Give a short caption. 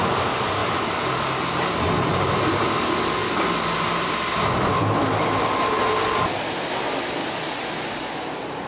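Concrete paver plant handling line running.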